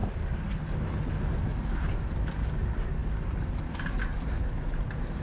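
Wind buffeting a GoPro's microphone while riding a road bike, with a steady low rumble of tyres on asphalt.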